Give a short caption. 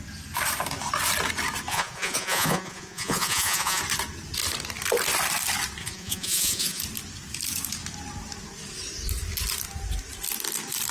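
Unboxing sounds: wrapping and packaging crinkling and tearing in irregular rustles, with scattered sharp clicks and knocks of parts being handled.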